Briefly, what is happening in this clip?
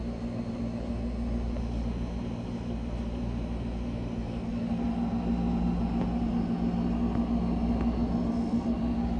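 Hermetic refrigeration compressor and condensing unit of a commercial undercounter refrigerator running steadily with an electric hum and a low pulsing rumble. It has just been started on a newly fitted start kit that replaces a burnt-out current relay.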